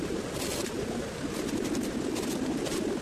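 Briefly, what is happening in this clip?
Sewing-work sounds at a sewing machine: scattered sharp clicks and snips from scissors and handled fabric over a steady low hum.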